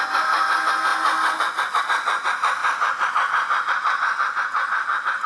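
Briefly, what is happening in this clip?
S scale model train running past on the layout: a steady mechanical sound that pulses at a fast, even rhythm.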